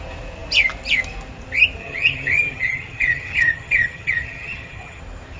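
Green leafbird (cucak ijo) singing: a quick run of about ten sharp whistled notes, each dropping quickly in pitch, about three a second, starting about half a second in and ending before the last second.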